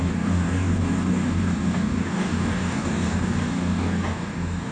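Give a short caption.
Diesel train engine running loudly.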